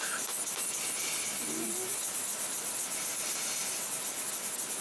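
Sanding stick rubbing back and forth along a plastic model-kit gun barrel, a faint scratchy rasp, with a few light clicks in the first second.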